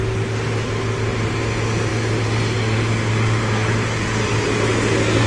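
A work train of loaded flat wagons rolling past on the rails, a steady rumble with a steady low hum.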